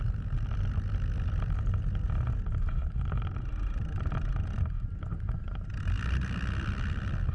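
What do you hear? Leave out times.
1971 Thiokol snowcat's engine running steadily under way through snow, heard from on board the machine as a continuous loud low drone.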